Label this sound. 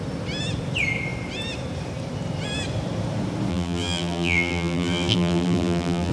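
bird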